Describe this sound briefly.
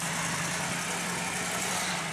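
Land Rover Discovery 2's 4.0 litre V8 running at low revs as the truck crawls over rocks, with a few sharp knocks along the way.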